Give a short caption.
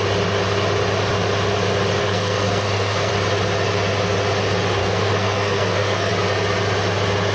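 Fendt 930 tractor's six-cylinder diesel engine running at a steady, unchanging speed with a deep hum while the tractor stands still, powering a Schouten manure pump cart.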